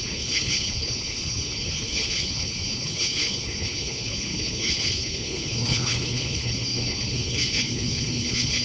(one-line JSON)
{"title": "Aronow Pl, Mahwah, NJ, USA - Nocturnal Insect Chorus", "date": "2021-08-23 22:59:00", "description": "A chorus consisting of crickets, katydids, and other nocturnal insects. This audio was captured from an open window in a large house. Cars can be heard in the background, as can the hum of an AC fan.\n[Tascam DR-100mkiii w/ Primo EM-272 omni mics]", "latitude": "41.08", "longitude": "-74.13", "altitude": "166", "timezone": "America/New_York"}